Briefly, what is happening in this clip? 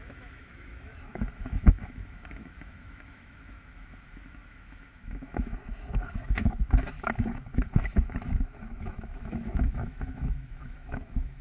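Wind rushing over the microphone of a camera carried on a tandem paraglider.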